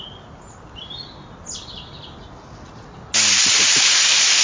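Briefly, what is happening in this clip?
A few short, chirping bird calls over quiet background.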